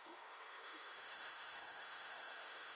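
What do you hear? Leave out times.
A steady, high-pitched chorus of tropical insects that shifts pitch a couple of times.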